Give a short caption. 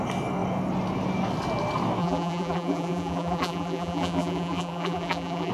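Steady city street noise with a GVB tram approaching along its rails some distance off.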